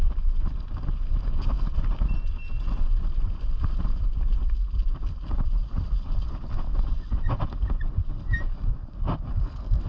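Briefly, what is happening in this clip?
Bicycle tyres rolling over a leaf-covered dirt track with wind buffeting the microphone, a steady low rumble with occasional knocks and rattles as the bike goes over bumps.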